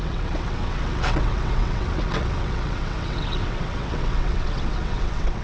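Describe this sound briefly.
Car engine running with a steady low hum, with a few faint clicks over it.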